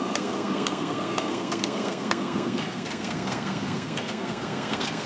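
Conch shells being cracked with a metal meat-tenderizer mallet on a cloth-covered wooden chopping block: a quick, irregular series of sharp knocks and cracking shell, over steady background noise.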